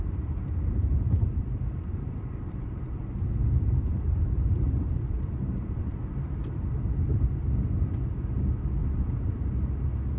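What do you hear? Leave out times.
Steady low road rumble of a car driving at speed, heard from inside the cabin: tyre and engine noise, swelling slightly now and then.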